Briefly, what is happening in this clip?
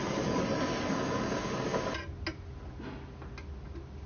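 Gas torch burning with a steady, loud hiss as it plays on steel.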